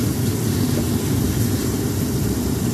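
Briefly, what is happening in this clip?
Shrimp and sliced onions sizzling in a wok as they are stirred with a wooden spatula.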